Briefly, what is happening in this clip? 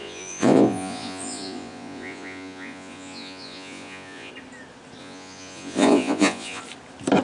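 Wire cutters snipping through a skinned muskrat's feet, heard as scattered sharp clicks and clacks of tools and carcass against a metal sink top.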